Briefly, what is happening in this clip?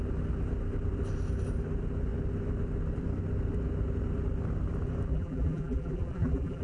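Adventure motorcycle engine running at a steady pace while the bike is ridden, over a constant rush of wind and road noise.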